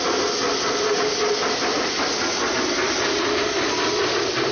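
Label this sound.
steam locomotive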